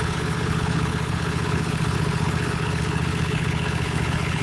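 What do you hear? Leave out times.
Riding lawn mower engine running at a steady speed while the mower drags a shrub out of the ground by its roots.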